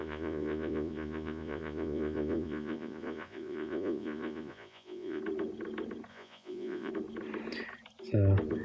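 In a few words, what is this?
electric motor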